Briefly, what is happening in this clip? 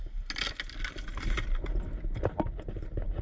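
Scattered sharp knocks and short bursts of clatter from gear being handled in a plastic sit-on-top kayak, with a steady low rumble underneath.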